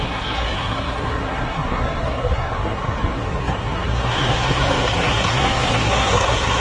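Freightliner 122SD's diesel engine idling steadily, growing louder from about four seconds in.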